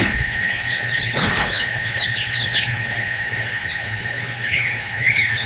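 Small birds chirping in the background, many short quick chirps and little rising-and-falling calls, over a steady high tone. Two brief louder sounds come in the first second and a half.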